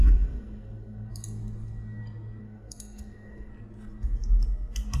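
Computer mouse buttons clicking a few times, spaced a second or so apart, with a low thump just after the start and a low rumble around three and a half to four and a half seconds in.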